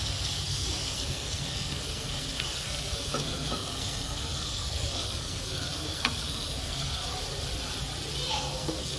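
Pakoras sizzling steadily in hot frying oil, with a few faint clicks of a perforated metal skimmer against the pan as they are lifted out.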